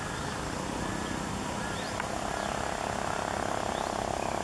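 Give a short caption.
Distant Boeing 777-200ER's Rolls-Royce Trent 892 jet engines at takeoff power as the airliner begins its takeoff roll.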